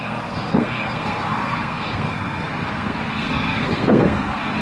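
Steady low drone like a distant aircraft, with two brief thuds, one about a second in and a louder one about four seconds in.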